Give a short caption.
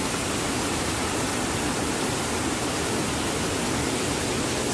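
Swollen, muddy river in flood after rain, rushing over rapids with a steady, even rush of water.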